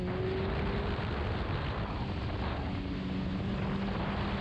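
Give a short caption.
Kawasaki Z1000 inline-four with a full Arrow exhaust system, running on the move, its pitch rising and falling with the throttle.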